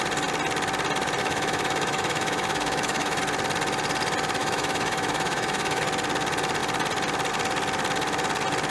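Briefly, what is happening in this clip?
A small machine running with a steady whirr and a constant hum.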